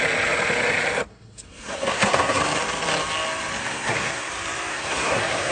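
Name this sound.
power tool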